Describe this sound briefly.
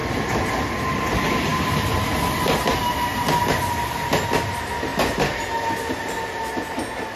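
A Hiroden 3950-series "Green Liner" articulated low-floor tram rumbling past close by along the platform, with a steady whine.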